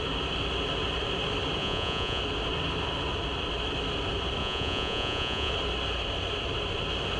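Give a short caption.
Wind rushing over the camera microphone mixed with the KTM 500 EXC-F's single-cylinder four-stroke engine running at road speed, a steady loud noise with no gaps.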